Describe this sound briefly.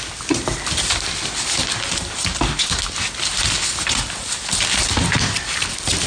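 Great Pyrenees puppies moving about and playing on a rug and newspaper: irregular soft thumps, scuffs and paper rustles from their paws and bodies.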